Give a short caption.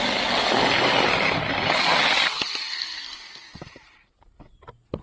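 Battery-powered Avhrit 6-inch mini chainsaw cutting through a branch in two runs.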